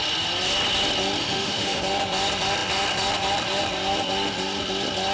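A car engine revving hard in quick repeated surges, about two a second, as the car spins its wheels through a smoky burnout on dirt.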